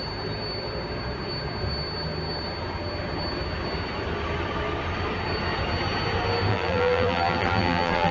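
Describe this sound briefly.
BR 233 'Ludmilla' diesel locomotive hauling freight wagons, its engine running with a steady drone that grows steadily louder as it draws near and passes.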